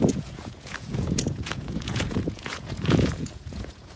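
Footsteps of someone walking over grass and dry dirt, a dull step about once a second with light clicks and scuffs in between.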